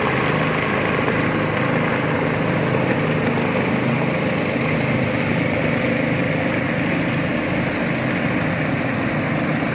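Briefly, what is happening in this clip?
A boat engine running steadily: an even drone that holds the same pitch and level throughout, with no revving or breaks.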